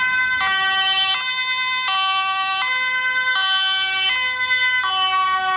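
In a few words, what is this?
siren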